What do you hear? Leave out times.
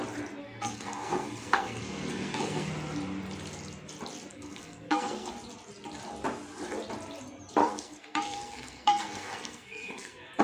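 Metal spoon stirring yogurt-marinated chicken through masala in an aluminium pot: wet squelching and slopping, with irregular scrapes and knocks of the spoon against the pot.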